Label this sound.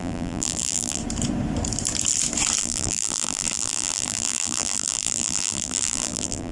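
plastic wrapper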